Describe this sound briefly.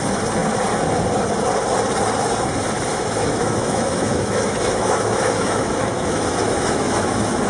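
Sikorsky S-61N rescue helicopter lifting off and climbing away: its twin turbines and rotor running steadily at high power, loud throughout.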